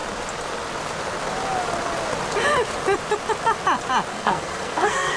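Steady heavy rain falling on a sailboat's deck. A person's voice breaks in over it in short, untranscribed bits from about the middle on.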